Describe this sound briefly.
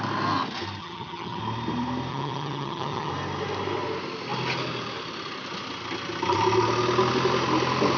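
JCB 3DX backhoe loader's diesel engine running while the backhoe arm digs and loads earth, its note stepping up and down as the machine works.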